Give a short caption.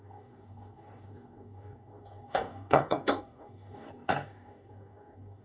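Kitchen utensils at work on toasted flour: a wooden spatula scraping and tapping against a frying pan and a metal mesh sieve, with scattered clicks and scrapes.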